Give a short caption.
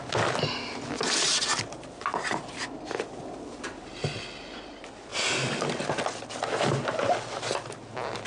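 Scattered light knocks and rustling as things are handled in a small room.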